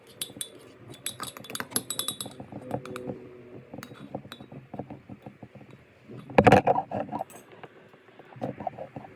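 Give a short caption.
A spoon stirring thick batter in a ceramic mug, clinking and scraping against the sides in quick, uneven taps.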